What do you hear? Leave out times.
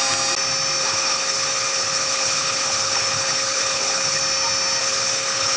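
Milling machine running an end mill through a slot, its motor whining steadily, with a vacuum cleaner running alongside to suck away the chips.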